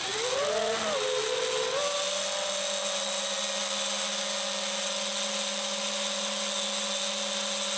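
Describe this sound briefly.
FPV quadcopter's brushless motors whining.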